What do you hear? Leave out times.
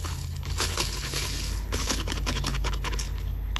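Diamond-painting drills (tiny resin rhinestones) pouring from a snipped plastic baggie into a storage container: a dense stream of small clicks and rattles, with the bag crinkling.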